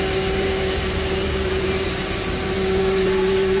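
Steady hum of workshop machinery, a few constant tones over a low rumble and a haze of noise, with a couple of faint ticks near the end.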